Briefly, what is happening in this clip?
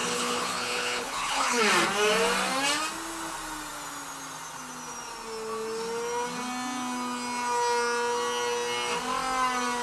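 A LongMill CNC router with a Bauer router as its spindle, running and cutting egg hollows into a wooden board.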